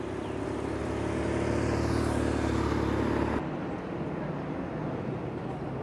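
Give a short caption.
Outdoor rumble and noise across several spliced clips, changing abruptly at each cut.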